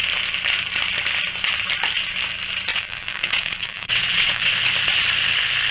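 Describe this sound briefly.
Whole gutted dab sizzling as it fries in a frying pan.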